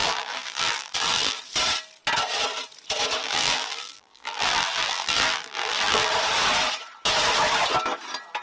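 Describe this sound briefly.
Bamboo being chopped and split.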